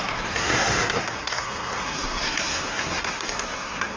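Ice hockey skates scraping and carving across the ice, with scattered sharp clicks from sticks and the puck.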